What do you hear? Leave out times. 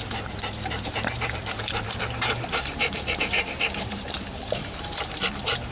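Young puppies eating together from a shared feeding tray: many quick, irregular smacks and slurps.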